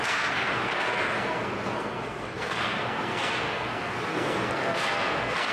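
Ice hockey play: about six sharp cracks, each with a short echo, as sticks, puck and players hit the ice and the boards during a scramble near the net.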